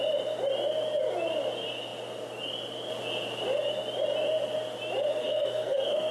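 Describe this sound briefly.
Barred owl calling its 'who cooks for you' call: two phrases of rhythmic hoots, each ending in a drawn-out hoot that slurs downward.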